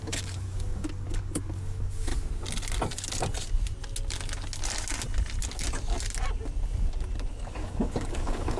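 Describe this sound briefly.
Small fishing gear being handled: clicks, rattles and plastic rustling as tackle and a soft-plastic bait bag are sorted.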